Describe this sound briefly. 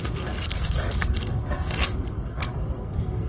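Australian cattle dog pouncing and pawing in a muddy, water-filled trench.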